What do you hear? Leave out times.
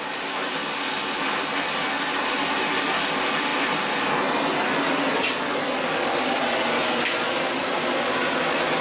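Oxy-fuel gas torch flame hissing steadily while brazing filler rod is melted onto a heated steel part.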